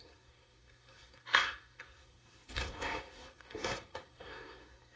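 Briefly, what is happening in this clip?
Plastic smoke alarm being twisted and worked against its ceiling mounting base: irregular clicks, creaks and scrapes.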